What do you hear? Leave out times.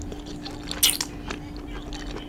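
Close-up chewing and wet mouth sounds of eating saucy fettuccine, with noodles sucked in and irregular sharp clicks of a metal fork against the plate.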